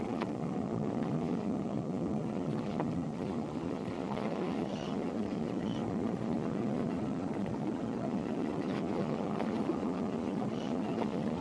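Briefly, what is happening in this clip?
Steady rushing wind on the camcorder's microphone, out on open water.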